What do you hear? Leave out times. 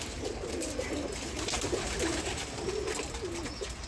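Domestic pigeons cooing continually, low wavering coos with scattered clicks.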